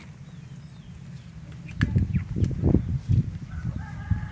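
A rooster crowing in the background near the end, one long held call. Before it comes a louder stretch of low rumbling thumps lasting about a second and a half.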